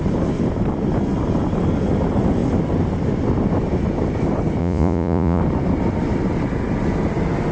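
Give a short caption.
Komatsu D155A bulldozer's diesel engine running under load as the machine pushes and spreads dirt, with a dense, steady mechanical din.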